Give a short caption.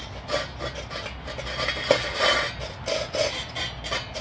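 Irish Terrier puppies eating and licking from stainless steel bowls: irregular wet chewing and licking with frequent clinks and scrapes of tongues, teeth and bowls against metal.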